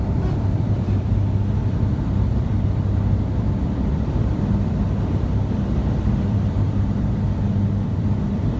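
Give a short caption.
A floatplane's engine and propeller running steadily, heard from inside the cabin as the plane moves on the water.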